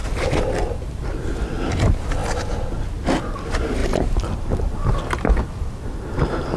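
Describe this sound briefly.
A lava-rock lightweight concrete panel knocking and scraping against wooden 2x4 supports as it is set down, stood on and lifted off, with shoe scuffs on concrete. The knocks are scattered.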